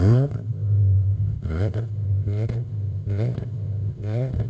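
Volkswagen Jetta MK5 2.5 inline-five engine revved repeatedly while standing still, about five quick throttle blips that each rise and fall back toward idle. The note comes through a modified exhaust with a muffler removed or swapped.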